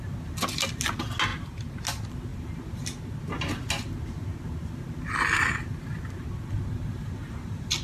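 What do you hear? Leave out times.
Light clicks and taps of a spatula and a ceramic plate on a kitchen countertop as grilled eggplant is plated.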